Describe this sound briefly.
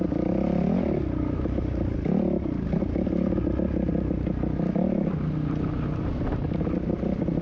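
Dirt bike engine running under changing throttle, its pitch rising and falling as it revs through the rough track, with clattering from the bike over the bumps.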